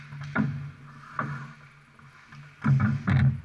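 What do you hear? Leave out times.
Ice hockey play around the net: sharp clacks and thuds of sticks, puck and players against the boards, four in all, the last two loudest and close together, over a low steady arena hum.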